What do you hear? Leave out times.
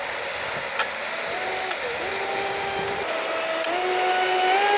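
Traxxas Disruptor RC speedboat's electric motor whining on a speed pass.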